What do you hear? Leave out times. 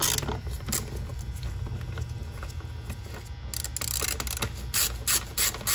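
A ratchet with a T30 Torx bit clicking as the engine-cover fasteners are unscrewed.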